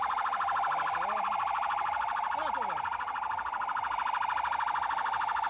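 Police car siren sounding one steady, fast-pulsing tone that stops suddenly at the end. Crowd voices run faintly underneath.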